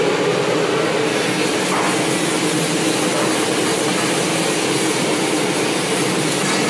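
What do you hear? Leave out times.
Gas burner flame hissing steadily. A few sharp clicks and knocks sound over it at scattered moments.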